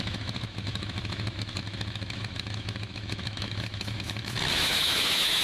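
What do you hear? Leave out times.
Top Fuel drag motorcycle engine idling with a fast, lumpy beat.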